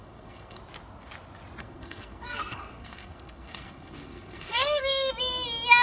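A child's high-pitched voice, drawn out in long held and gliding tones, starts loudly near the end, over faint outdoor background with a brief voice in the middle.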